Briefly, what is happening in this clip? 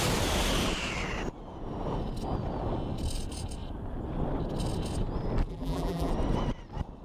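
Air rushing over the microphone of an onboard camera on a 2 m balsa RC glider in flight.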